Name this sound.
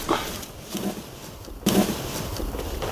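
wrapping paper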